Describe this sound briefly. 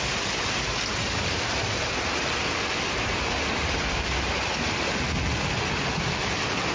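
Heavy tropical-storm rain pouring down onto flooded ground, with water gushing and splashing, as a steady hiss. Two loud, deep bursts break through it.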